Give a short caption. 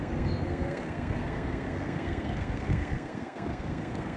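Street traffic noise: a steady rumble of vehicles running along a busy city road.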